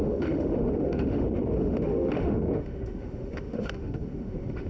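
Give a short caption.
Wind buffeting the microphone as a mountain bike rides fast down a dirt trail, with the ticks, knocks and rattle of the bike over bumps and roots.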